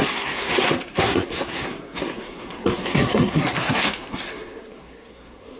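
Cardboard boxes being handled: a string of light knocks, taps and rustles that stops about three and a half seconds in.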